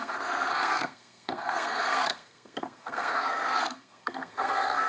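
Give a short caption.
Hand file rasping back and forth across the edge of a steel hook scraper blade to cut its bevel.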